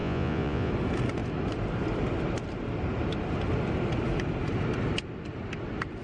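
Steady rush of a parked car's air conditioning blowing with the engine running, overlaid with light clicks and crinkles of a cardboard box and its plastic wrap being opened by hand. A sharper snap comes about five seconds in, after which the rush is a little quieter.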